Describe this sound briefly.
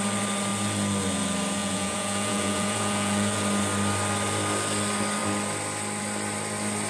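Hoover 119 upright vacuum cleaner, nearly 70 years old, running very noisily while vacuuming carpet powder off a rug. Its motor gives a steady hum with a high whine over a hiss.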